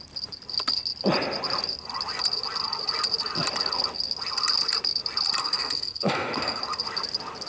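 Spinning reel being cranked hard against a hooked fish, its gears giving a steady high whine that swells and fades, with two brief rustles.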